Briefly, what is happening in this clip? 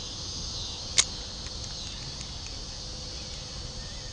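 Insects chirring steadily in a high, even chorus, over wind rumbling on the microphone.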